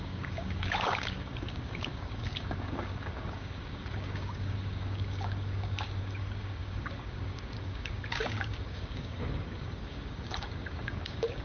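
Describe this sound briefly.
Water splashing and trickling as a snook is held in the water beside a small skiff and released.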